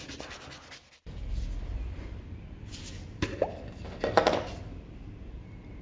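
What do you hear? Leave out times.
Sanding and rubbing a deer-antler knife handle: two long stretches of fast, evenly repeating rasping, with short scrapes and handling knocks before and after.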